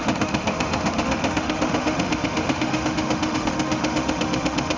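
Caterpillar excavator working at a dam, its diesel engine running under a rapid, even clatter of about eight knocks a second, with river water rushing over the broken dam.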